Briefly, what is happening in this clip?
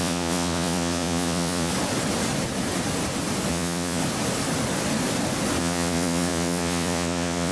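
Rushing water of the partly frozen Chaudière River falls pouring through openings in the ice.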